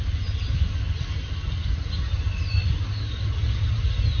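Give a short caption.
Truck engine idling, a steady low rumble that is the loudest sound, with scattered chirps and short gliding calls from a flock of birds over it.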